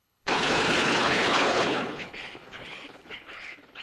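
A sudden loud blast of combat noise about half a second in, dense and unbroken for about a second and a half. It then breaks up into short, ragged bursts as it dies away.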